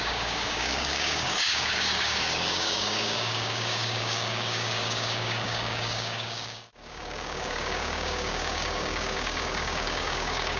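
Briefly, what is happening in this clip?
Rába Steiger articulated tractor's diesel engine running steadily under load while it pulls a seedbed cultivator across a field.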